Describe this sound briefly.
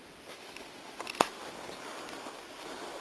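Footsteps and legs swishing through tall grass, a steady rustle.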